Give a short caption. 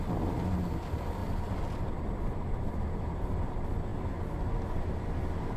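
Steady road and engine noise of a 2016 Ford Escape driving fast, heard from inside the cabin.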